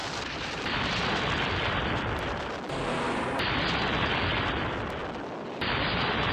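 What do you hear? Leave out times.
Film explosions.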